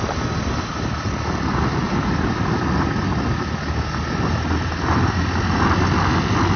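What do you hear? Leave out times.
Chinese 150cc motor scooter engine running under way.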